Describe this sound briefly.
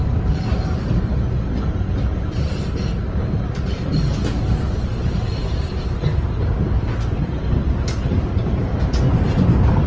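Inside a PATH PA5 rapid-transit car running along the track: a steady low rumble of the wheels, with scattered clicks and knocks from the wheels on the rails.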